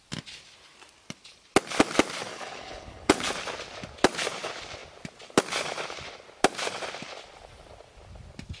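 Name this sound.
firework cake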